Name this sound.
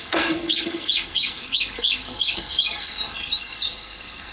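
hammer and chisel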